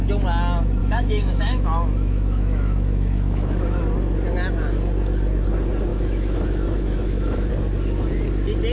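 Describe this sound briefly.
Fishing trawler's inboard engine running steadily, a loud low drone that does not change, with voices talking briefly over it now and then.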